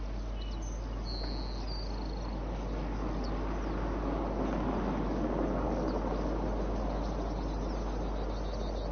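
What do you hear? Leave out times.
Outdoor ambience.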